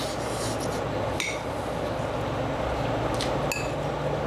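A metal spoon clinking against a ceramic plate: one sharp ringing clink about a second in, then two more close together near the end, over steady background noise.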